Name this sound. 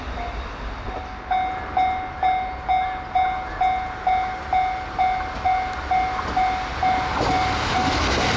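crossing bell, train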